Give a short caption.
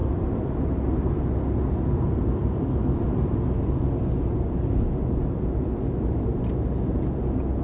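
Steady, unbroken low engine drone of a vehicle.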